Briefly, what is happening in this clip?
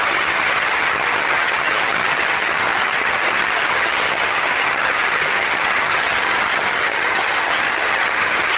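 A few scattered claps.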